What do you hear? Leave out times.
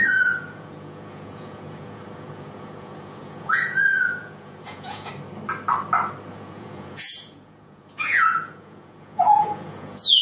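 African grey parrot whistling: about nine short whistled notes spread out with pauses, several sliding down in pitch.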